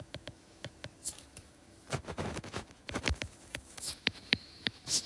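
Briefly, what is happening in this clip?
Stylus writing on a tablet screen: irregular light taps and scratches as letters are drawn. The taps bunch together in quick runs.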